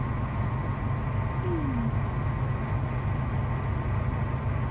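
Chevy P30 motorhome engine idling steadily, a low pulsing rumble with a thin steady whine above it.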